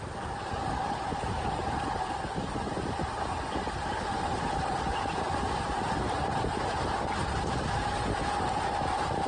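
Wind buffeting a moving microphone, with a steady whine from a motor vehicle running underneath and getting a little louder toward the end.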